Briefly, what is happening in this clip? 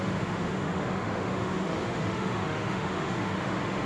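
Fire truck engine running fast and steady.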